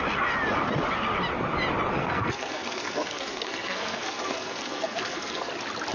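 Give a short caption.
Birds calling: short, repeated rising-and-falling calls over a noisy background.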